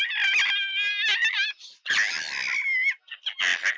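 A child's high-pitched shrieking laughter: two long shrieks, the second falling off at its end, then a short one near the end.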